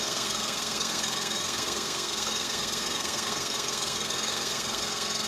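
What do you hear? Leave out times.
Dental equipment motor running steadily during root canal treatment: a continuous mechanical whir with a high whine over it.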